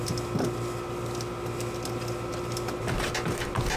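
A steady mechanical hum, with a single knock about half a second in. Near the end come several heavier knocks and low thuds as a person steps onto the plywood floor of an aluminium jon boat.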